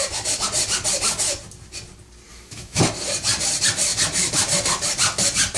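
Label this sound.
hacksaw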